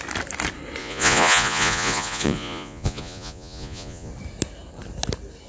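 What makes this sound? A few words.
plastic packaging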